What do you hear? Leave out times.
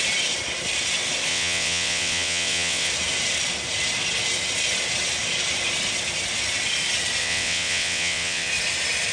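Lancair's 750 hp turboprop engine running on the ground, its four-bladed propeller turning: a steady turbine whine with high tones over propeller and exhaust noise.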